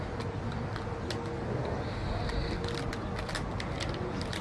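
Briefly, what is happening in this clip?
Rubber bands being stretched over a watermelon and let go, each one snapping against the rind.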